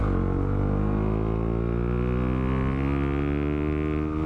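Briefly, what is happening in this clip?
Motorcycle engine under way, heard from the rider's position with wind noise.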